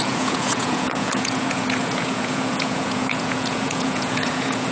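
Boston Terrier puppy eating dry kibble from a bowl: scattered small crunches and clicks, with two sharper clicks about a second in and another just past three seconds.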